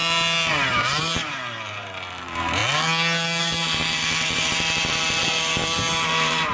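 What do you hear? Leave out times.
Small combustion engine of a large radio-controlled truck running hard with a loud, buzzing note, far too loud for the truck. The pitch dips briefly a couple of times.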